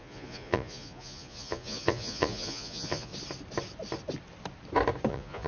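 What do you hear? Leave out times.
Handling noise on the camera body right by its microphone.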